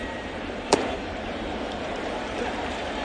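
A single sharp pop about half a second in as a 97 mph four-seam fastball smacks into the catcher's leather mitt, over the steady murmur of a ballpark crowd.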